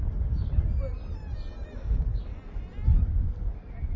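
Wind buffeting the microphone in an uneven low rumble, with short falling bird chirps and a brief wavering high-pitched call about a second in.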